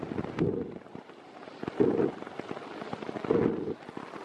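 Water noise in flood water or rain, a rough patter with three louder surges about a second and a half apart.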